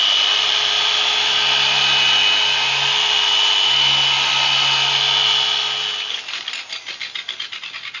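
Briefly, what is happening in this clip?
Dual-action polisher running steadily with its pad on car paint during paint correction.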